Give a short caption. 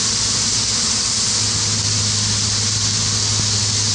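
Honey bees buzzing around a stump, a steady low hum under an even high hiss.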